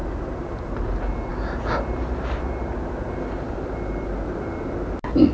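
Steady low rumble, with a short, louder low sound about five seconds in.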